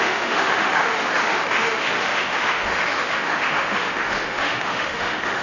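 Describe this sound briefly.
Audience applauding.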